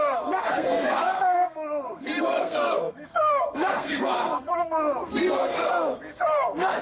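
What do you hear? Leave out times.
A man shouting slogans in short phrases through a corded handheld loudhailer microphone, with a crowd of men around him shouting back.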